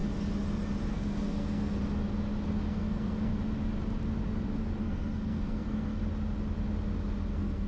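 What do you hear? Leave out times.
Inside a 2004 Gillig Advantage transit bus under way.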